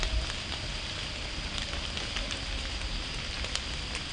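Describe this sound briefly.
Acorns dropping from oak trees onto the leaf-covered forest floor: many scattered small ticks and taps that sound like rain.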